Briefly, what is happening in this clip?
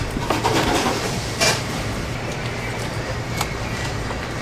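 Restaurant kitchen sounds.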